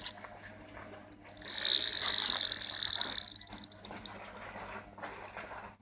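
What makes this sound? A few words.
clockwork motor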